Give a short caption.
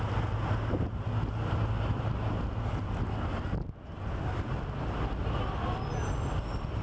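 Steady road traffic.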